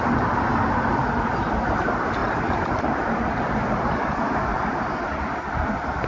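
Steady wind rushing on the microphone, a broad low rumble with no distinct events.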